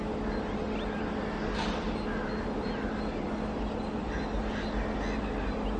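Indian Railways WAG-9 electric freight locomotives approaching with a steady electrical hum over a low rumble, while small birds chirp now and then.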